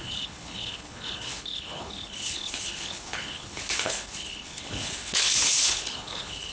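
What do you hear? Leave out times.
Crickets chirping in a steady rhythm of short, evenly spaced chirps, with several brief rustles of paper as a letter is handled.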